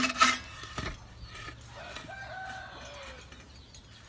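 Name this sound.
saw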